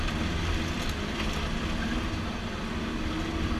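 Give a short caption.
Pinzgauer all-terrain truck's engine running as it drives along a dirt track: a steady low drone whose pitch rises and falls as the revs change.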